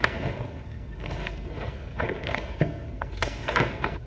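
Gift wrapping: wrapping paper crinkling and rustling over a cardboard box, with sticky tape pulled from its roll and pressed down, as a run of sharp, uneven crackles, loudest near the end. The room is echoey, and the noise is far from quiet.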